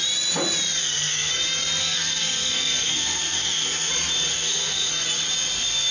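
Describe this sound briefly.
Toy RC helicopter's small electric motors and rotors whining steadily at a high pitch in flight, the pitch dipping and rising as the throttle changes.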